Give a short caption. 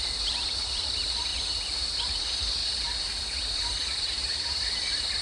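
Natural outdoor ambience of insects droning steadily at a high pitch.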